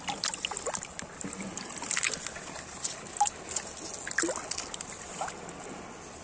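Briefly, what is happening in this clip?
Hands scooping and sifting sand for clams in shallow seawater.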